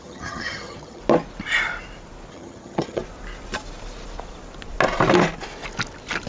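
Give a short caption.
Wet squelching of bare hands kneading and turning cut-up raw hearts in a plastic basin.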